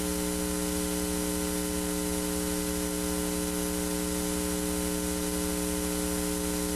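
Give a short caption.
Steady electrical mains hum, a low buzz of several fixed tones that never changes, over faint hiss.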